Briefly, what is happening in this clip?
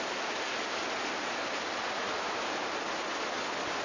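Ocean surf breaking and washing over a rocky shoreline.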